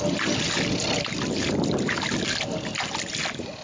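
Water splashing in short, irregular bursts as a hooked river carp is brought in, with wind rumbling on the microphone.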